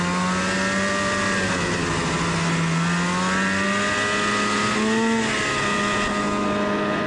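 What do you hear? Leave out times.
Snowmobile engine running under steady throttle while the sled is ridden. Its loud engine note rises and dips gently several times as the throttle changes.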